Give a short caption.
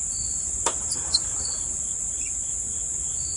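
Steady, high-pitched chorus of crickets and other insects.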